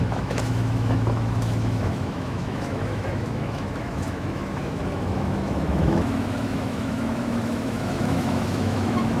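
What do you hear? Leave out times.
Motorboat engine running at low speed near a boat ramp, a steady hum whose pitch steps up and down a few times.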